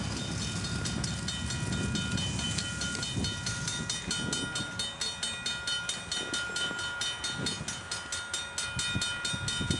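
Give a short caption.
A narrow-gauge train sounds a long, chord-like horn blast as it nears a grade crossing.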